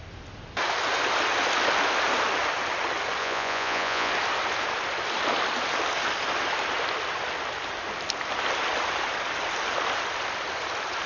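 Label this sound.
waves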